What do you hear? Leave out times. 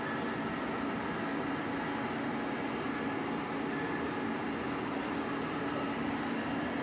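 CNC lathe running with a steady mechanical whirr and hum.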